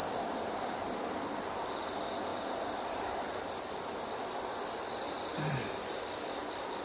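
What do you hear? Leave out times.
Night insects singing outdoors, a steady, unbroken high-pitched chirring trill.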